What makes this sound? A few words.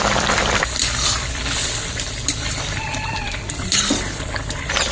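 boiling curry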